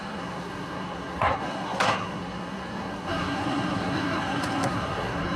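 A glass baking dish knocking down onto an electric stovetop: two knocks about half a second apart, the second louder with a short ring. About two and a half seconds in, a steady fan hum starts, the kitchen range hood.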